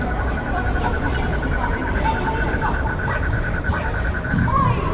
At the lake, A lot of people waiting for fireworks, Frogs sound
Please turn up the volume a little. Binaural recordings, Sony PCM D100+ Soundman OKM II